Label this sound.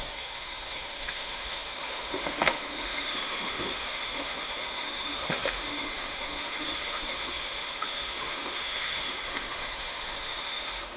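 water tap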